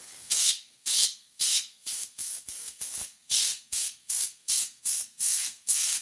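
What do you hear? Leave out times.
Compressed air blasted into a dusty laptop CPU cooling fan to clear it.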